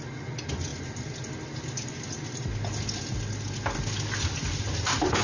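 Chopped onions, tomatoes and green peppers sizzling as they are tipped into hot oil in a frying pan and stirred with a wooden spatula, growing louder from about two and a half seconds in, with a loud burst near the end.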